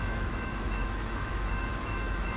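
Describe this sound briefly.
Rumble of a freight train moving away from a grade crossing.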